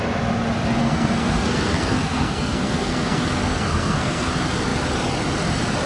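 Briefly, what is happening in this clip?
John Deere S690 combine with its corn head running as it moves along the edge of standing corn. The engine and harvesting machinery make a loud, steady drone.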